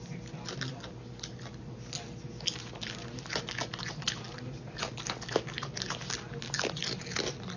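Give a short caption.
Albino raccoon chomping dry Cheerios.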